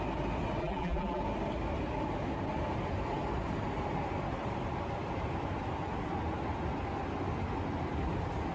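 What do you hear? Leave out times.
Tokyo Metro 15000 series subway train running at speed, heard from inside the passenger car: a continuous heavy rumble of wheels on rails with a steady whine.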